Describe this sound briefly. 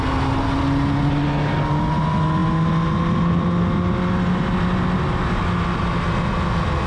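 Carbureted Yamaha YZF-R1 inline-four engine running under way at steady mid revs, its pitch rising and falling gently several times as the throttle is eased on and off.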